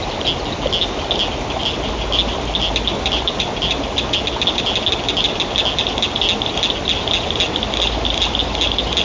evening frogs at brushy creek, Round Rock TX